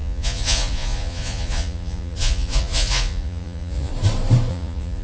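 Kitchen utensils clattering in a few short bursts over a low steady hum.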